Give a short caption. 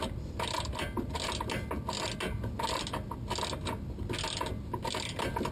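Hand ratchet clicking in quick runs of strokes, with short pauses between, as the bolts of a new rear wheel hub are tightened a little at a time to draw the hub evenly into its mount.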